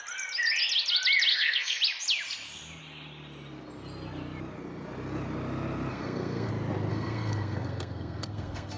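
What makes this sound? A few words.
birds, motorcycle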